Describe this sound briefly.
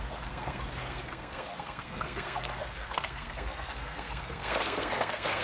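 Small waves lapping and trickling among the rocks at the edge of a calm sea: a steady wash of water that rises and falls gently, with light splashes.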